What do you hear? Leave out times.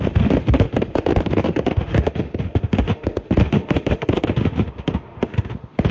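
Fireworks cargo of a burning truck going off.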